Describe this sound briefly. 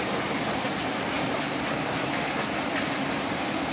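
Shanbao stone-crushing plant running: the crusher, screen and belt conveyors make a loud, steady din with a fine grain of many small impacts, crushed gravel pouring off the conveyor heads.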